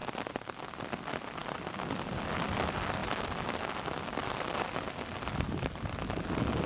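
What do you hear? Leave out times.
Heavy thunderstorm: a steady, loud downpour of rain with thunder.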